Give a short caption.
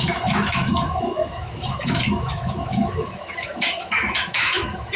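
Commercial spiral dough mixer kneading a large batch of bread dough: a steady motor hum with irregular wet slaps and squelches as the hook throws the dough against the steel bowl. The dough is getting fine and smooth but is not yet fully developed.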